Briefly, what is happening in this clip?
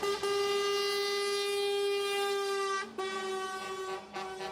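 Trucks in a passing convoy sounding their air horns over the rumble of their diesel engines.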